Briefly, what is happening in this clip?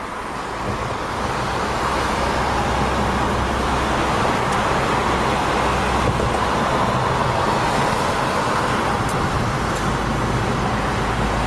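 Steady road noise inside a taxi moving at expressway speed.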